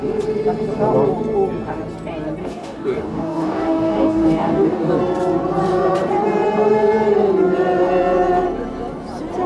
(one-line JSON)
{"title": "Mariendom, Neviges, Germany - Organ at the end of the church service", "date": "2009-07-27 15:31:00", "description": "Organ at the end of the church service celebrating the end of a silesian \"Mother Anna Pilgrimage\"", "latitude": "51.31", "longitude": "7.09", "altitude": "162", "timezone": "Europe/Berlin"}